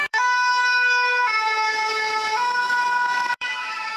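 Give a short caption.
French two-tone sirens on Paris fire brigade vehicles, stepping back and forth between two pitches. The sound comes in several clips cut together.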